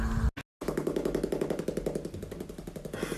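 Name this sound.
dog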